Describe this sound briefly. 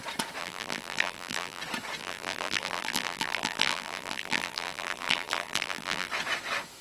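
Popcorn kernels popping in a lidded pan on the stovetop.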